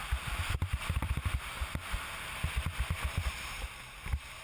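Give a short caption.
Skis running fast on groomed snow: a steady hiss and scrape from the edges, with wind buffeting on the microphone in low rumbling gusts.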